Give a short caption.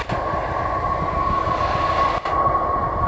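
Jet engines of a Boeing 767 freighter running as it rolls along the ground.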